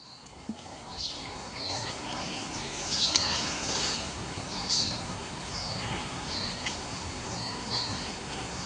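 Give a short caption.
Hawaiian forest songbirds calling: a dense, continuous run of short high chirps and brief trills, several birds overlapping.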